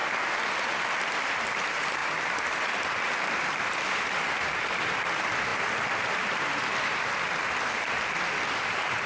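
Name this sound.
applause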